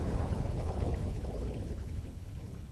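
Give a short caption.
A long roll of thunder over rain.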